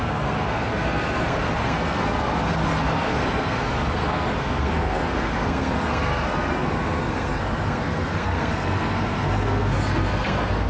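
Busy crowd ambience: many voices blending into a steady hubbub, with a low rumble growing louder near the end.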